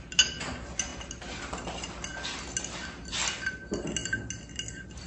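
Metal spoon clinking and scraping against a ceramic bowl as a small child stirs beaten egg and milk: faint, irregular clinks starting about half a second in.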